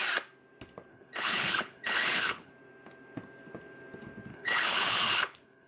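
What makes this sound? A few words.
cordless drill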